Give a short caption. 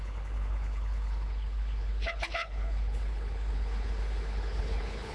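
Electric locomotive and passenger coaches passing at speed.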